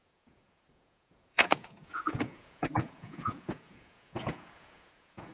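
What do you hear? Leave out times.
Computer keyboard typing.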